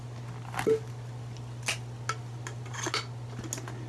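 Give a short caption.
Felt-tip markers being handled at a table: a few sharp clicks and knocks.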